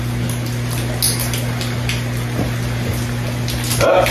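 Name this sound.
dog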